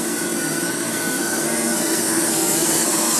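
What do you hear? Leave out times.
A MultiCam CNC router spindle runs with a dovetail bit, cutting dovetail joints into the edge of baltic birch plywood drawer parts.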